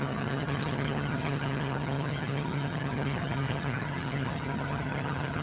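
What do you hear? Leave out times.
Large fishing boat's inboard engine running loudly at a steady speed, a constant deep hum with no change in pace.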